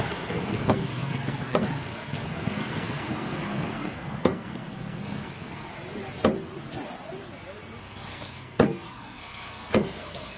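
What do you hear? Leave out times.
A large knife chopping through rosy snapper into steaks on a wooden chopping block.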